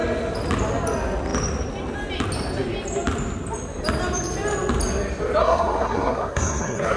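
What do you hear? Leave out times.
A basketball being dribbled on a hardwood gym floor during play, with voices of players and spectators calling out, echoing in a large gym.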